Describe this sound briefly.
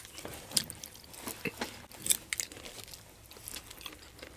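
Close-miked eating by hand: chewing, lip-smacking and finger-licking as tilapia is eaten, with a steady spatter of short, sharp clicks and small crunches.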